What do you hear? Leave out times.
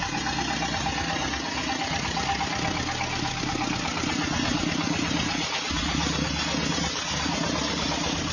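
Diesel engine of a two-wheel walking tractor running steadily with an even chugging, pulling a potato digger through the soil.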